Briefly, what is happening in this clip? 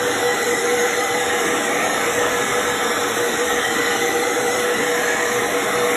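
Handheld hair dryer running steadily on hot air, blown over wet watercolour paint to dry it: an even rushing noise with a faint steady hum.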